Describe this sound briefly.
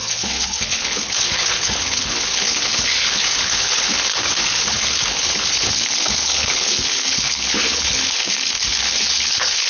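Egg-battered pollack fillets sizzling and crackling in hot oil on a griddle pan. The sizzle starts suddenly as the first piece goes in and grows louder as more pieces are added.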